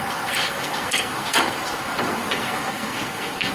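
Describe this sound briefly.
Light metallic clicks and taps of a steel brake line and a brass adapter fitting being handled and threaded into the master cylinder by hand.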